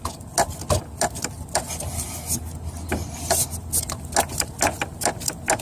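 Irregular small clicks and taps of long-nose hose pliers and a loosened hose clamp as a coolant hose is worked loose from its tube. The clicks come faster in the second half.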